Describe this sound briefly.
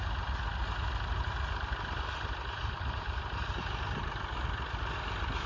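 Massey Ferguson 148's three-cylinder Perkins diesel engine running steadily under load as the tractor pulls a mounted plough through the soil.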